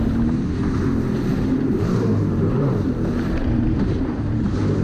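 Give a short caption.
Jet ski engine running under way at speed, its pitch wavering up and down as the throttle changes, with water spray hissing and wind buffeting the microphone.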